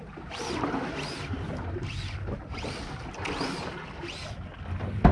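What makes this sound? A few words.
water lapping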